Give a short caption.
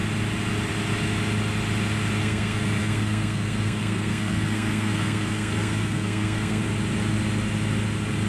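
Small bush plane's piston engine and propeller droning steadily, heard from inside the cabin in flight.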